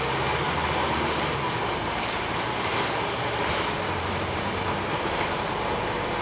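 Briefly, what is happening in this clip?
Scania OmniCity single-deck bus heard from inside while under way: steady engine and road noise, with a thin high whine that rises and falls slowly.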